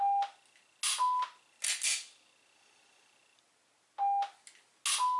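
Shot timer set to a 1-second par for dry-fire pistol drills: a short start beep, then a second later a sharp click with a slightly higher par beep, then two quick clicks from the pistol. The same sequence starts again about four seconds after the first beep: start beep, click and par beep.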